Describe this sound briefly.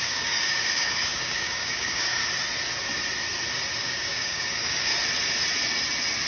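Vertical band saw running and cutting through a wooden cricket bat blank: a steady hissing noise that swells a little at times, with a few faint clicks.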